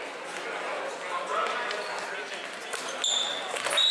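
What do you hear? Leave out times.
Basketball bouncing on a hardwood gym floor during play, with indistinct voices of players and spectators calling out, echoing in the large hall.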